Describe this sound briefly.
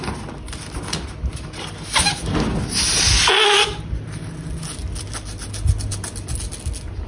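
Slime being handled and squeezed out of balloons and piping bags: irregular wet squelches and crinkly rubbing.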